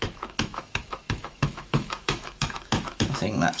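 Ink pad in its plastic case tapped again and again onto a rubber stamp on a clear block, inking the stamp up: a steady run of light taps, about three a second.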